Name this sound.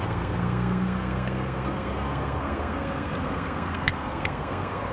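car horn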